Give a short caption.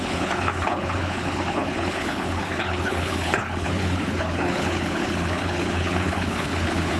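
Diesel engines of a Komatsu PC210 hydraulic excavator and a crawler bulldozer running under load while digging and pushing sand.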